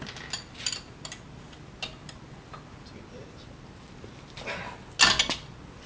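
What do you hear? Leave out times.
Scattered metallic clinks and knocks of hand tools and parts on metal and concrete while working on a Jeep front hub.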